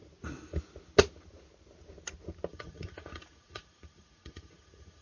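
Small, scattered clicks and taps of insulation-tester probe tips and their leads being handled and placed against a wall socket's terminals, the sharpest click about a second in.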